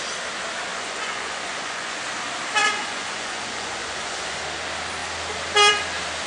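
Two short car horn toots about three seconds apart, the second louder, over a steady hiss of rain and traffic on a wet street.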